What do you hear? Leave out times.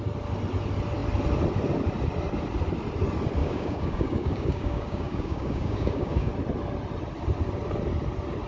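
A VR Sr1 electric locomotive hauling container wagons past, with a steady rumble of wheels on rail.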